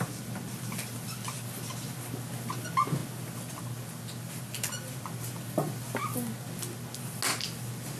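Dry-erase markers clicking and tapping against a wooden desk as children write, scattered small taps over a low steady hum, with one sharp click near the end.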